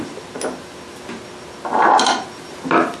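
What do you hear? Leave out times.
Light handling sounds of the black front knob being fitted onto a Stanley hand plane's cast-iron body: a few soft clicks.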